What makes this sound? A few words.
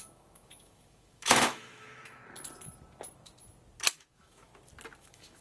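submachine gun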